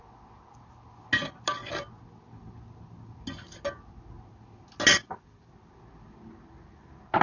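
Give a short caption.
A metal spoon clinking against a stainless steel pot while syrup is spooned out.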